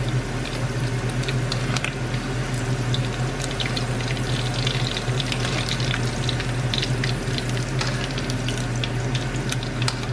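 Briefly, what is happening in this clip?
Battered squid rings (calamares) deep-frying in hot oil in a wok: a steady crackling sizzle dotted with many small pops, over a steady low hum.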